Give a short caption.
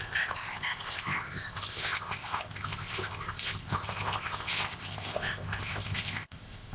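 Water splashing and sloshing in a plastic tub as a small dog thrashes about in it, water spilling over the rim onto concrete.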